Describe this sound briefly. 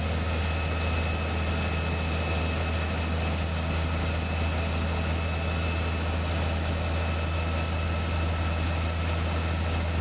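Malaxa 1000 diesel railcar heard from the driver's cab while running, its engine giving a steady low drone over the rolling noise of the wheels on the track.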